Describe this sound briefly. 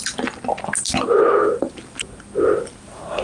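Close-miked chewing and biting of pork kimchi stew with ramen noodles and rice: continuous irregular mouth clicks and smacks.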